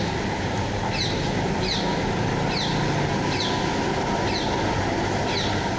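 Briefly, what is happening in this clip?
A bird calling over a steady background rush.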